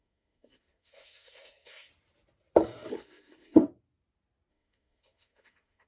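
Light scraping of a dried gourd rubbing against the end of a wooden banjo neck blank. This is followed by two sharp knocks about a second apart as the gourd is lifted off and set down on the wooden workbench.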